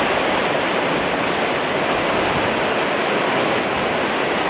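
Fast-flowing river rushing over rocks and around a boulder: a steady, unbroken rush of white water.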